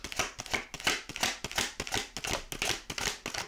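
A deck of tarot cards being shuffled by hand: a quick, even run of crisp card-against-card slaps, about six a second, stopping just before the end.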